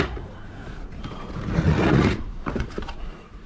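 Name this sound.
power drill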